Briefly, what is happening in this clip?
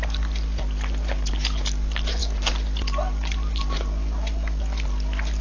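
Close-miked chewing of rice and fish head curry, with many small wet clicks and smacks scattered through, over a steady low hum.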